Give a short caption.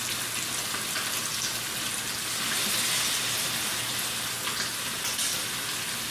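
Ribeye steak frying in butter and olive oil in a pan.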